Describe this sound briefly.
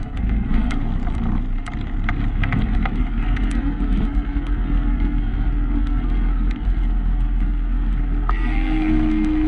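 Wind buffeting the microphone of a camera on a moving bicycle, with the bicycle's rolling noise, a loud steady rumble.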